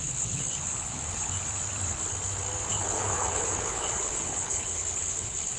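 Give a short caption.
A chorus of insects in the woods.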